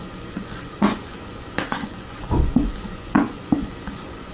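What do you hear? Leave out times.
Wooden spatula scraping and tapping a soft sweet-potato filling out of a plastic bowl into a glass bowl.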